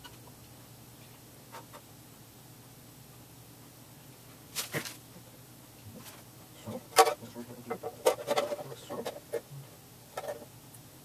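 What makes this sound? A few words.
hard drive enclosure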